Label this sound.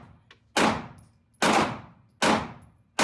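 pistol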